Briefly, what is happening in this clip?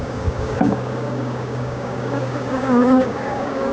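Steady hum of a populous honeybee colony in an opened hive.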